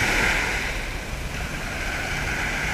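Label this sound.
surf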